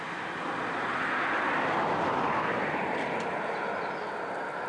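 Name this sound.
tractor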